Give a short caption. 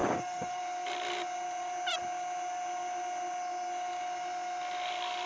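Drill press running with a steady whine while its twist bit is brought down a few times onto the edge of a drilled hole in a steel bolt shank to chamfer it, each pass adding a short scraping hiss of cutting.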